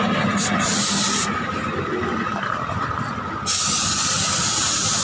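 A steady hiss of street noise that grows louder about four seconds in.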